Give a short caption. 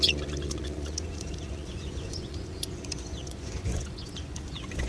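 Cassin's finches feeding on the ground, giving short, scattered high chirps, with fine clicks of seed being pecked.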